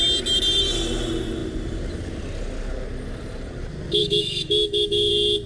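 Vehicle horns honking in town traffic over the steady rumble of a motorcycle's engine and wind: one horn sounds for about a second and a half at the start, then a horn gives a few short toots and a longer blast about three and a half seconds in.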